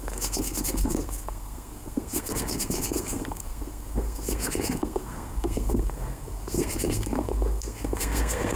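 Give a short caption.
A micro screwdriver tip scraping inside the eyelet holes of a leather shoe, picking out old polish softened by solvent. It comes as several short bouts of fine, fast scratching.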